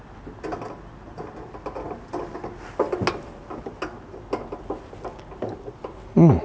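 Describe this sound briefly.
Small metal clicks, taps and scrapes of a gas regulator being fitted and screwed into the side inlet of a portable gas barbecue, a finicky fit.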